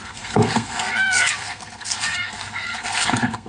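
Kitten mewing: several short, high mews. A sharp knock comes about 0.4 s in, the loudest sound, with a smaller one just before the end.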